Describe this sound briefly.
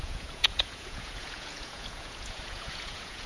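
Small water sounds around a kayak on calm sea: gentle lapping and dripping, with a low wind rumble on the microphone.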